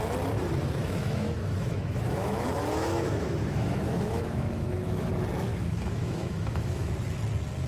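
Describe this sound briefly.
V8 demolition derby cars' engines running together with a steady low rumble, their revs sweeping up and falling back again and again as the cars accelerate and back off.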